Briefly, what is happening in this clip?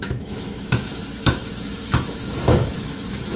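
Slotted metal spatula scraping and clicking against a stainless steel skillet in irregular strokes as it breaks up ground beef, with the meat sizzling as it fries.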